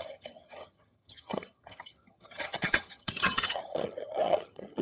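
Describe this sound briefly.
A block of packed shaved ice being bitten and chewed.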